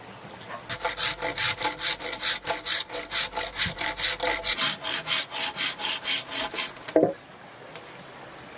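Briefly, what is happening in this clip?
A hand saw cutting through a green bamboo pole in quick back-and-forth strokes.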